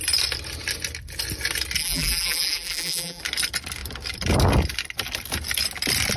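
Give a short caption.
Keys jangling on a key ring at the ignition of a 1994 Cadillac Sedan DeVille.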